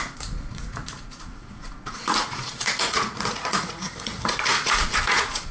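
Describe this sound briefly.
Trading card pack wrappers being torn open and crinkled by hand, in irregular bursts of crackling and tearing.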